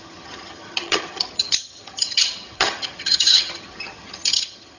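Base-ten tens rods clicking and clattering against each other and the board as they are picked up and set down, in a quick run of sharp knocks.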